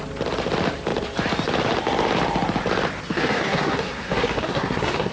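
Automatic gunfire: several long bursts of rapid shots, one after another with short breaks between them.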